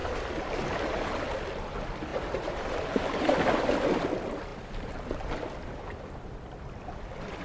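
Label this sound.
ocean waves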